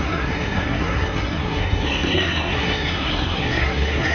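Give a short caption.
Outdoor ambience.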